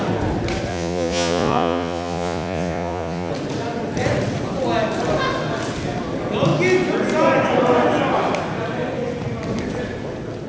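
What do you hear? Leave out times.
Voices shouting across a gymnasium during a wrestling bout, likely coaches and spectators calling to the wrestlers.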